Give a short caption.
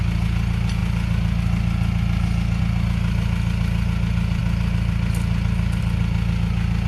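Mahindra Roxor's four-cylinder turbo-diesel engine idling steadily, just started, with no change in pitch.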